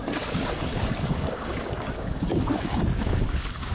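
Wind buffeting the microphone over water lapping and splashing against a plastic kayak's hull on choppy sea water, with one brief louder sound about two and a half seconds in.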